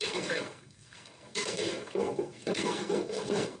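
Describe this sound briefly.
Metal spatula scraping and knocking against an aluminium wok as vegetables are stirred into a thick simmering braise.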